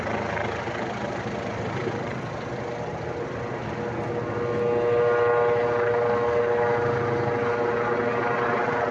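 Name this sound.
helicopter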